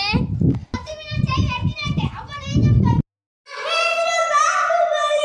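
A child speaking in a high voice for about three seconds, then a rooster crowing in one long drawn-out call that drops in pitch as it fades.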